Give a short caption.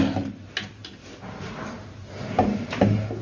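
Metal hand tool clinking and scraping on a bathroom faucet's mounting nut and fittings under the sink basin: irregular knocks and clicks as the new faucet is tightened down.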